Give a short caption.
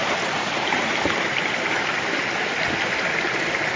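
A mountain stream rushing over rocks, a steady even rush.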